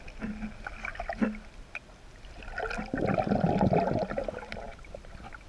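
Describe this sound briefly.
Water sloshing and gurgling heard muffled through a GoPro Hero3+ in its waterproof housing as it moves at and below the surface, with scattered sharp clicks and knocks.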